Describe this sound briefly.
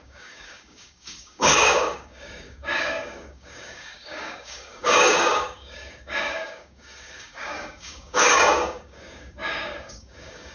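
A person breathing hard with exertion during a weights exercise, in a steady rhythm.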